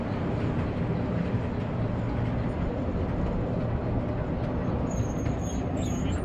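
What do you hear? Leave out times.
Small amusement-park kiddie train rolling along its track, heard from on board as a steady, loud rumble and rattle.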